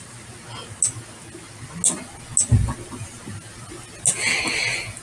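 Computer mouse clicking, about seven short sharp clicks at uneven spacing, faint against a quiet room.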